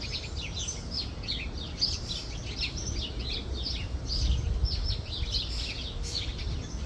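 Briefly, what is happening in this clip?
Many small songbirds chirping and twittering almost without pause, short high notes crowding over one another, over a steady low rumble.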